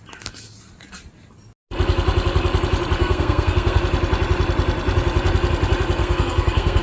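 A small motorcycle engine running steadily at low speed, heard close, with an even low throbbing pulse. It starts abruptly about one and a half seconds in, after a faint, near-quiet stretch.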